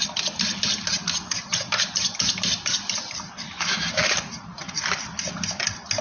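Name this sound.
fork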